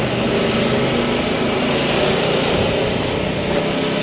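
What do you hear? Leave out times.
Steady hum of a motor vehicle engine running at idle, with an even hiss over it.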